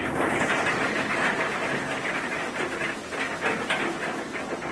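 Steady rushing, crackling noise of choppy sea water washing and splashing, mixed with wind.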